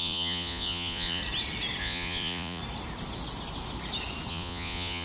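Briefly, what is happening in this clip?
Small birds chirping and twittering continuously, several at once.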